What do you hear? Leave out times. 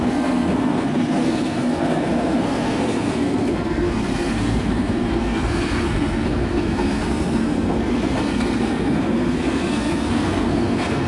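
Double-stack intermodal freight cars rolling past: a steady, loud rumble and clatter of steel wheels on the rails.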